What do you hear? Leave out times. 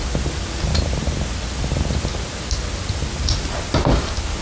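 Plastic LEGO pieces clicking and clinking as they are handled and pressed together: about ten scattered light clicks over a low steady hum.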